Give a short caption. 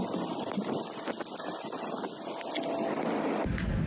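Outdoor city street noise: a steady low rumble and hiss.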